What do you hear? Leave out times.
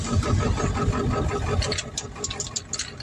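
Car engine being started and kept running, heard from inside the car's cabin.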